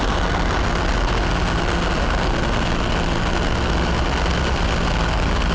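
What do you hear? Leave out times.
Loud, steady engine and machinery drone with a heavy low rumble, carrying the turbine and rotor noise of a helicopter as it approaches and lands on an offshore platform's helideck.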